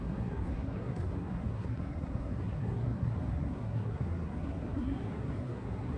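Outdoor urban background noise: a steady low rumble with no distinct events.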